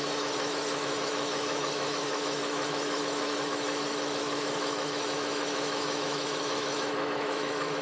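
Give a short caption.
Milling machine spindle turning a 5 mm drill bit at about 450 RPM, cutting into an air-cooled Volkswagen engine case half to deepen the main bearing dowel pin hole. It gives a steady machine hum with a constant low tone throughout.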